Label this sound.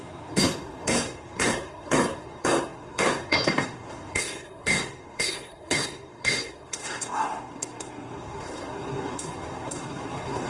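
hammer and anvil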